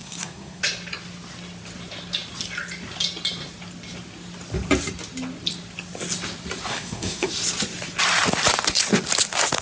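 Close-up eating sounds of a breaded jalapeño popper being bitten and chewed over a faint steady hum, building to a dense run of loud sharp crunchy clicks in the last few seconds.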